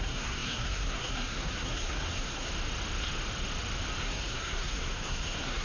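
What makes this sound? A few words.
ambience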